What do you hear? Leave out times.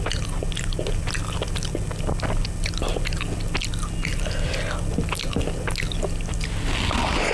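Close-miked mouth sounds of eating soft khichuri and fried fritters by hand: a steady run of wet clicks and smacks of chewing.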